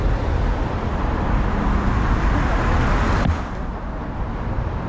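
Road traffic passing alongside, with wind rumbling on the microphone of a moving scooter rider. A sharp click about three and a half seconds in, after which the hiss eases.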